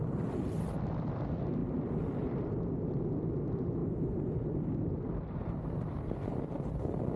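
Airflow rushing over the camera microphone as a skydiver flies under an open parachute canopy: a loud, steady, rumbling rush of wind. It drops away abruptly for a moment just before the end.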